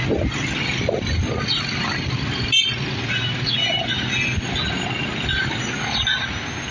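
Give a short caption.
Busy street traffic at an intersection: motorcycles, motorized tricycles and jeepneys running and passing, with occasional horn toots.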